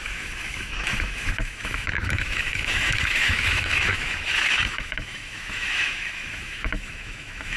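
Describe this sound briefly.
Skis scraping and hissing over packed snow on a fast descent, the hiss swelling with each turn and easing between them. Wind buffets the microphone, with many sharp clicks and rattles throughout.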